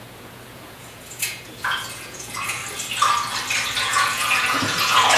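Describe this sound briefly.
Vinegar glugging from a plastic jug into a Yamaha RS 100's steel fuel tank. A few clicks and knocks come first.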